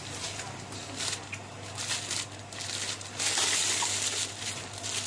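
Eating sounds: a metal spoon scooping and scraping rice in a ceramic bowl, with scattered small clicks and one louder scrape a little past halfway, over a steady low hum.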